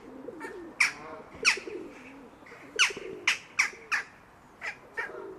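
Jackdaw calling: about eight short, sharp calls that sound like the bird's name, coming singly or in quick pairs.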